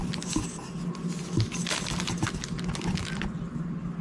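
Quick, light taps and clicks of diamond-painting work: resin drills being picked up and pressed onto the sticky canvas. The tapping thins out about three and a half seconds in.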